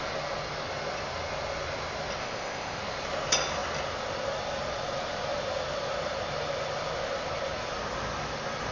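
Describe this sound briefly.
Hand-held hair dryer running steadily, blowing hot air onto ice cubes in a glass beaker to melt them.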